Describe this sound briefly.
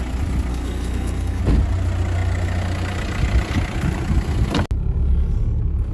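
Volkswagen Passat 1.9 TDI four-cylinder diesel running at a steady rumble just after its turbo was replaced.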